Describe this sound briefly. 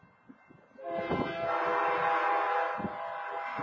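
Horn at a railroad grade crossing sounding two long multi-tone chord blasts.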